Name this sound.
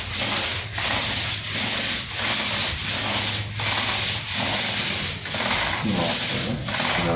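paint roller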